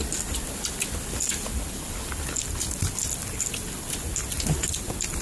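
Eating by hand off banana leaves: scattered soft clicks and rustles of fingers in rice and on the leaf, with chewing. One sharper knock comes about three seconds in.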